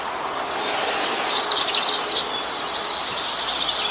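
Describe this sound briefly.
Small birds chirping and singing over a steady outdoor background hum.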